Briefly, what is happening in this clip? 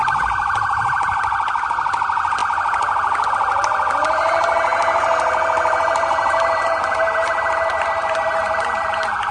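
Police motorcade escort siren sounding in a rapid, steady warble.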